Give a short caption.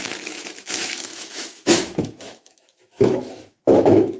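Plastic garment bags crinkling and crumpling as they are handled, in several loud, irregular bursts.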